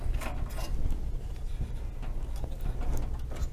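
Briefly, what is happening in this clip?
A 3.5-inch hard drive being worked by hand in a PC tower's metal drive bay with sliding tabs.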